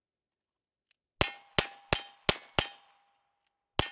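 Five quick single-action revolver shots about a third of a second apart, each hit ringing a steel target with a clear tone. After about a second's pause, a sixth shot and ring near the end start the string from the second revolver.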